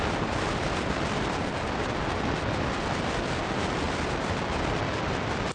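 Loud, steady static hiss from a blank, unrecorded stretch of analog videotape playing back, cutting off suddenly at the end.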